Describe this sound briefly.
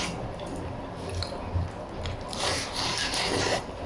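Someone eating from a ceramic bowl held up to the mouth: chopsticks scraping and clicking against the bowl, with close chewing.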